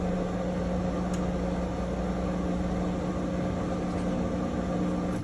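Maytag Bravos top-load washer running a component in its diagnostic test mode: a steady hum with one constant tone, cutting off shortly before the end.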